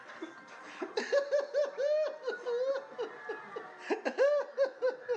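High-pitched laughter in quick runs of short syllables, cutting off abruptly near the end.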